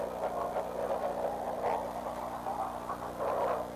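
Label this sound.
crowd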